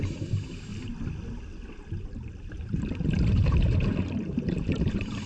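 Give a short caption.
Scuba diver breathing through a regulator underwater.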